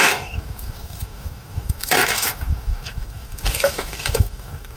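Pieces of dry firewood clattering and knocking together as they are pulled off a bicycle's carrier rack and piled up: a loud clatter at the start, another about two seconds in, and a run of sharper knocks around four seconds in.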